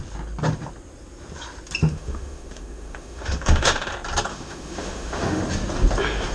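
Indoor handling noises: separate knocks and clicks as a Onewheel electric board is picked up and carried through a doorway, growing into busier rustling and knocking near the end.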